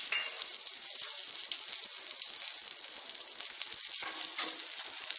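Hot ghee sizzling with a fine, steady crackle as cashew pieces and raisins fry in a steel kadai.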